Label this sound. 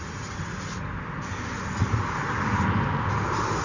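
spray can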